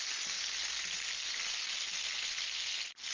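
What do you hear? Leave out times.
Salmon steaks sizzling steadily as they fry in oil in a pan, with light clicks and scrapes of a wooden spatula turning them.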